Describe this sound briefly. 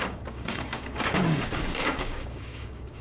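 Paper rustling and crinkling as a folded poster is unwrapped and opened out by hand. It comes as short irregular rustles.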